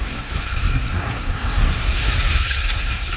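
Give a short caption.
Wind buffeting the microphone with a low rumble, over the hiss and scrape of skis running on chopped-up groomed snow.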